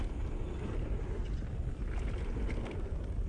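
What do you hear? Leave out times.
Wind rushing over the camera microphone and tyres rolling over a packed dirt trail on a fast mountain-bike descent, with frequent small knocks and rattles from the bike.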